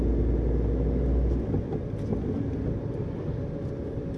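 Steady low rumble of a manual car being driven, engine and road noise heard inside the cabin near the pedals. The deepest part of the rumble eases a little under two seconds in.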